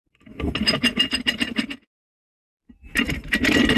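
Vintage Stillson pipe wrench being worked by hand, its toothed hook jaw sliding and rattling against the cast frame: two spells of quick metal clicking and rattling, the second starting about three seconds in as the jaw is drawn out.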